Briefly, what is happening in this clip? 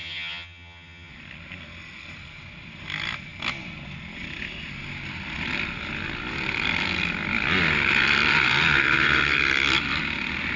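Motocross bikes' engines revving as they ride past through a dirt-track corner, rising and falling in pitch.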